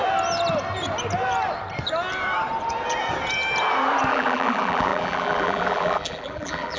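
Basketball game sounds on a hardwood court: a ball dribbled and sneakers squeaking in short chirps. A burst of crowd cheering about three and a half seconds in, after a basket, cuts off sharply about two and a half seconds later.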